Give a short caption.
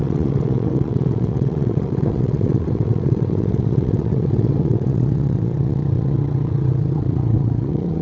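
Motorcycle engine running steadily at cruising speed while riding, mixed with a low rumble of wind on the microphone.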